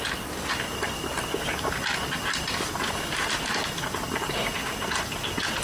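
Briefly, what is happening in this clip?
Cats chewing dry kibble from a plastic tub: faint, irregular crunches and clicks, coming in little clusters.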